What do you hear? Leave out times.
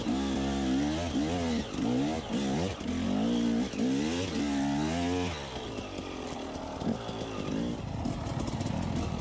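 Dirt bike engine revving up and down repeatedly as the bike pulls up a climb.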